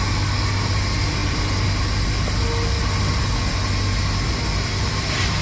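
Steady low rumble with a faint even hiss, no speech: background noise, with a faint short tone about two and a half seconds in.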